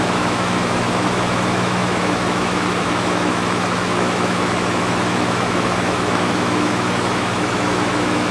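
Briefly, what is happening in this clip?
Electric desk fan running steadily: a faint, even rush of air with a low hum under it.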